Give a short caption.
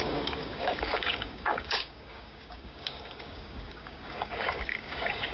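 Wet mouth sounds of licking and slurping.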